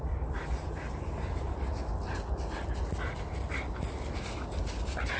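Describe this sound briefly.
Lurcher-type dog panting and sniffing close by, with a few light clicks, over a steady low rumble.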